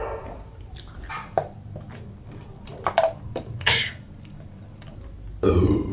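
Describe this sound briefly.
A woman drinking cola from a plastic bottle, with soft mouth and swallowing sounds and a few sharp clicks.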